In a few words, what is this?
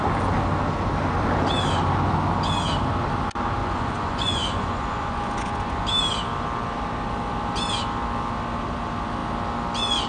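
bird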